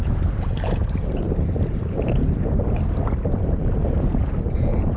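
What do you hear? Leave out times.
Wind rumbling on the microphone over water lapping against a kayak on a choppy sea, with a few faint clicks.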